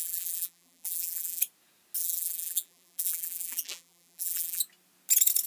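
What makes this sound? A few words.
shim filing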